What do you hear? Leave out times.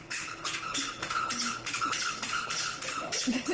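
Toddler's squeaker shoes chirping with each step as she walks.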